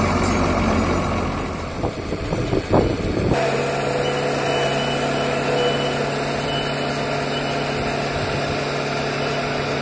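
Truck-mounted borewell drilling rig running, first as rough machinery noise with a few knocks, then about a third of the way in a steady engine hum as the rig's hydraulic mast is lowered onto the truck.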